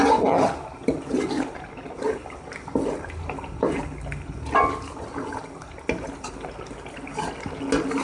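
Steel ladle stirring and scraping chicken and masala frying in ghee in a pot, with irregular knocks and clinks of the ladle against the pot, loudest right at the start, over a wet frying sound.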